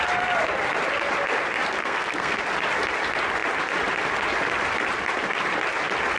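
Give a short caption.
An audience applauding, a dense steady clapping that goes on without a break.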